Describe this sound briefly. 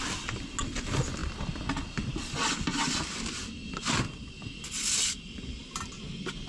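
Long thin wooden rolling pin working flatbread dough on a round wooden board: irregular clicks and knocks of the pin against the board, with rubbing swishes in between.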